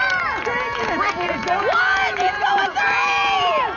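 Spectators at a baseball game shouting and cheering, several voices overlapping in long yells that rise and fall in pitch.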